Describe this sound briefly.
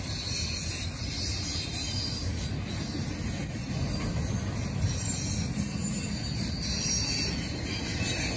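Double-stack container well cars of a long freight train rolling past.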